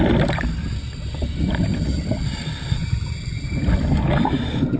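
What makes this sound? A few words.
underwater bubbles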